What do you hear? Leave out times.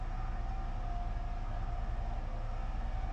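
Steady industrial noise from nearby petrochemical development: a constant low rumble with a steady droning whine above it, loud and unbroken.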